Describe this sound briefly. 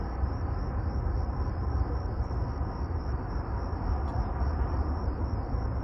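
Crickets chirping at night: a steady, high, finely pulsing trill, over a low steady rumble.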